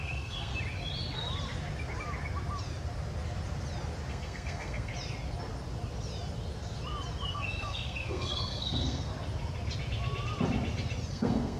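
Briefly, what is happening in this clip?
Several birds chirping and calling over a steady low outdoor rumble.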